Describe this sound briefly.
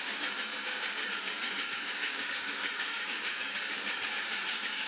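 Texas State Railroad No. 300, a 2-8-0 steam locomotive, working up a grade with a steady rush of exhaust.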